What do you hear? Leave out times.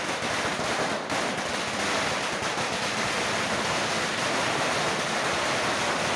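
Indigo 10000-wala firecracker garland going off: thousands of small crackers bursting in a dense, unbroken rapid-fire string, so fast that the bangs merge into one steady, loud crackle.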